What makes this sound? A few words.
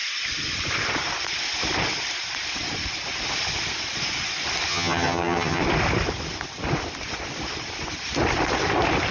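wind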